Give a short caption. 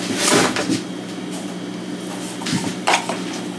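A few faint knocks and clicks of kitchen items being handled.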